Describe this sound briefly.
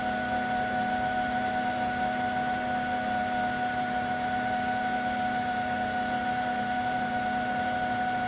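6S FPV drone's brushless motors and propellers running steadily in flight.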